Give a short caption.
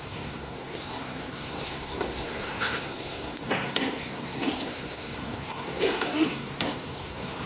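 Batter-coated breadfruit fritters sizzling in shallow oil in a nonstick frying pan.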